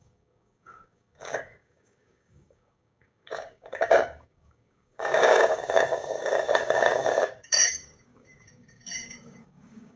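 Gulps from a glass mug, then one long, loud burp about five seconds in.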